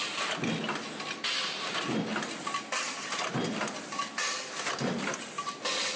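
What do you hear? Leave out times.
Stamping press punching metal strip through a progressive die to form junction boxes.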